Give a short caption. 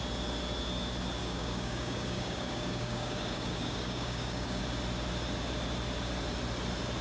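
Electric motor and centrifugal pump running steadily, a loud machinery drone with a low hum and a high steady whine.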